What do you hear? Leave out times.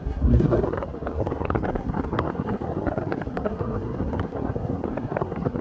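52-inch Gulf Coast Riviera II ceiling fan running, its spinning blades giving a steady rush of moving air.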